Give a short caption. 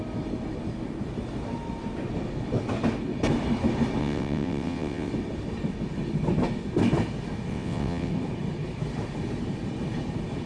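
Indian Railways passenger train running, heard from an open coach doorway: a steady rumble and rattle of wheels on rails, with sharp clacks several times.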